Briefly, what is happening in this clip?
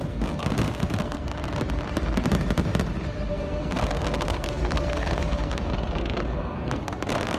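Large fireworks display going off in a dense barrage: a rapid, continuous run of bangs and crackles from bursting shells over a steady rumble.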